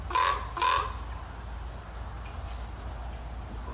Soundscapes > Nature
Ravens talking to each other